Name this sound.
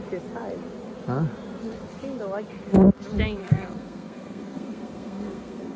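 honeybees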